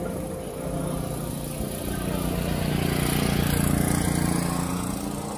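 A motor vehicle driving past on the road close by. Its engine and tyre noise swells to a peak a little past the middle and then fades away.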